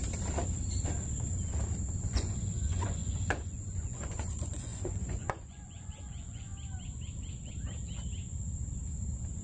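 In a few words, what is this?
rooster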